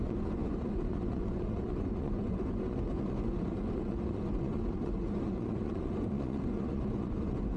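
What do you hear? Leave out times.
Steady engine and road noise of a moving vehicle, a loud continuous rumble with no change in pace.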